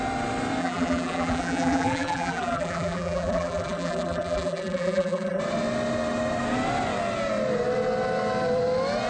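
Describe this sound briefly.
FPV quadcopter's electric motors whining in flight.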